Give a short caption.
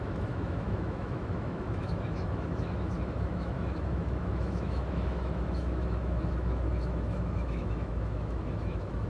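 Steady road and engine rumble heard inside a moving car's cabin.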